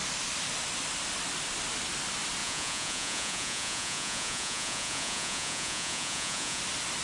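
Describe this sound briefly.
Steinsdalsfossen waterfall pouring steadily: a loud, even rush of falling water.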